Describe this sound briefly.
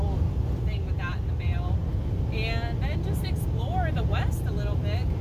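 Steady low drone of a motorhome's engine and tyres at highway speed, heard inside the cab, under conversation.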